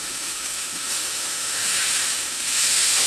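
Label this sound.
hiss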